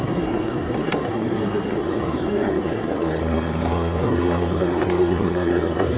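A 7½-inch gauge ride-on miniature locomotive and flatcar running along the track: a steady running hum and rumble, with a few sharp clicks.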